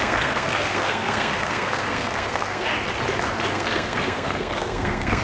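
Audience applauding, the clapping thinning toward the end into more scattered claps.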